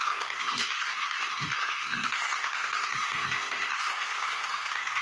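Small electric motor and plastic gears of a toy train locomotive running on its track: a steady whir with fast, even clicking.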